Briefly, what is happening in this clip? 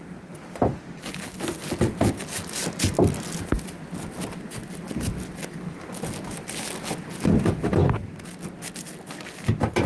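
Hands working plastic sheeting around a metal chimney pipe on a sheet-metal roof: crinkling and rubbing.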